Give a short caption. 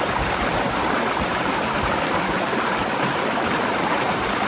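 Small hill stream running and splashing over rocks, a steady rush of water, with a couple of sharp clicks of boots on the stony path.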